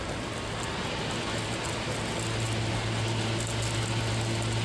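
Busy station-plaza ambience: a steady low vehicle hum that gets louder about halfway through, over the general noise of traffic and people.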